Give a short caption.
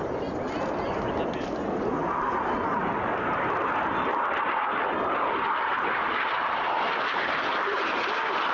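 Red Arrows BAE Hawk T1 jets passing in a display, their Adour turbofan engines making a steady jet noise.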